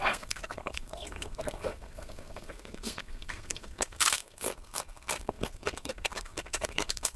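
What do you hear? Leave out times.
Close-miked eating: a person chewing and crunching a mouthful of curry and rice eaten by hand, with many sharp wet clicks and smacks throughout.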